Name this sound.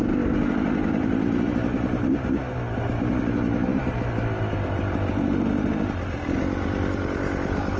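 dirt bike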